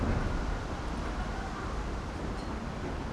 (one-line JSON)
{"title": "Köln, Richard-Wagner-Str. - living situation", "date": "2010-10-10 14:10:00", "description": "backyard, slightly strange living situation, inbetween designed appartments and social housing", "latitude": "50.94", "longitude": "6.93", "altitude": "56", "timezone": "Europe/Berlin"}